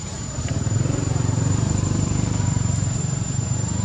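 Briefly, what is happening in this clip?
Steady high-pitched drone of an insect.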